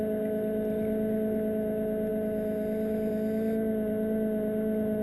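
Underwater scooter (diver propulsion vehicle) motor running at a constant speed, a steady droning whine heard underwater through the camera housing mounted on the scooter.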